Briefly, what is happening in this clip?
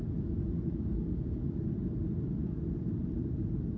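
Boeing 737-800's CFM56-7B engines at takeoff thrust, heard inside the cabin over the wing.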